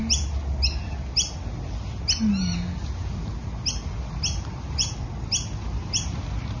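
A bird chirping over and over, short high chirps at about two a second, with a pause in the middle. A soft low murmur is heard twice early on.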